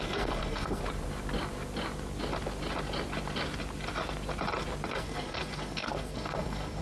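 Soft, irregular crunching and scraping of soil being dug and scraped by hand, with many small uneven strokes.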